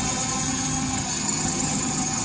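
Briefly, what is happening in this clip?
Small engine of a home-made wheel loader running steadily under working load as it pushes and lifts snow.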